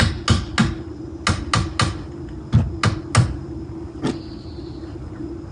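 Mallet striking the roof-mounted Rockymounts Tomahawk bike rack: about eleven sharp taps in quick groups of three or four, a last single tap just past the middle, over a steady low hum.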